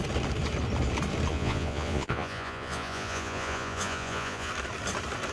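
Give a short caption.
A horse pulling a covered wagon at a walk: hooves clip-clopping on pavement over the continuous rumble of the wagon's wheels.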